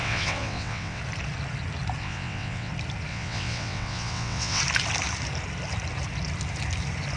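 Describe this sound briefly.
Bare feet wading and stirring in shallow muddy water, with scattered small splashes and sloshes, over a low steady rumble.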